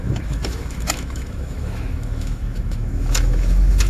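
Low rumble of a car heard from inside the cabin as it drives, growing louder toward the end, with two light clicks.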